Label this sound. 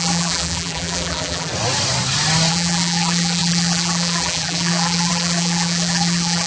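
engine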